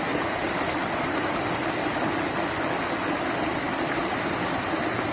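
Mountain creek rushing over rocks and small rapids: a steady, even rush of water.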